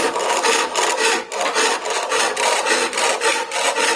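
Steel scraper cutting a white oak blank turning on a foot-powered spring pole lathe: a steady rasping scrape in quick repeated strokes.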